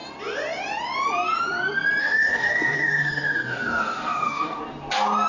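Fire truck siren winding up once and falling away again. Near the end a much louder horn cuts in with a few short blasts.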